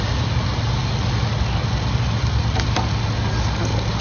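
Steady low outdoor background rumble, with a few faint clicks of cards being handled near the end.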